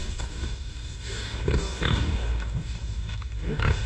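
Pigs grunting close by: a few short grunts, the loudest about two seconds in and another near the end.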